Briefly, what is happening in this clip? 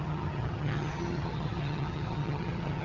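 A steady low background hum.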